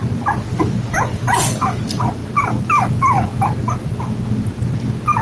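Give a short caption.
Five-week-old toy poodle puppy whimpering.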